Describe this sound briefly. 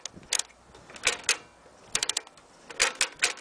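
Mettoy Supertype metal toy typewriter being worked by hand: sharp mechanical clicks and clacks from its type lever and selector dial, coming in irregular clusters of rapid clicks with short pauses between.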